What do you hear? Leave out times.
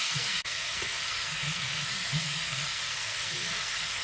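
Pork belly cubes and onion frying in a pan, a steady sizzling hiss, while a spatula stirs them.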